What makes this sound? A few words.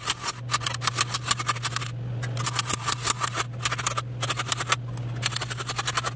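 hammer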